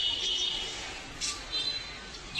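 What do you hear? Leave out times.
Chickens foraging, giving faint, scattered short calls.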